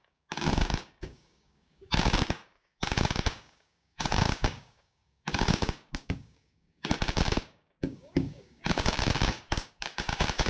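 Consumer ground fireworks going off in a run of crackling bursts. Each burst is about half a second of rapid dense pops, and they come roughly once a second, about a dozen in all.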